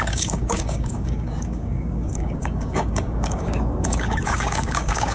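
A corgi puppy pawing and splashing in a small plastic tub of water, with repeated sloshing and dripping.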